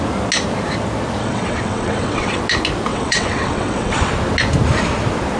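A metal spoon clinking against a ceramic cup and a stainless steel saucepan while honey is scraped out into the pot: four sharp, short clinks a second or more apart, with a few lighter taps near the end, over a faint low hum.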